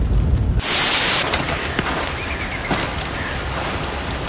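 A low rumble, then a sudden half-second burst of hiss, then a steady hiss with faint scattered crackles.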